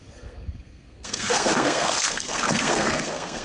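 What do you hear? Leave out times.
Kayak paddling.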